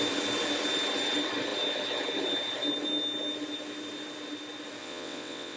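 Kenwood food processor motor running steadily as it blends a chunky herb sauce, with a steady hum and whine over the whirr. It gets somewhat quieter about two and a half seconds in.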